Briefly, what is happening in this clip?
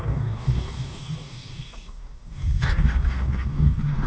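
A scuba diver breathing through a regulator underwater: a short hissing inhale.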